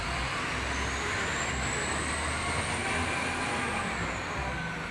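XGMA wheel loader's diesel engine running under load as it works the bucket, a steady low rumble with a high whine that rises and then falls away.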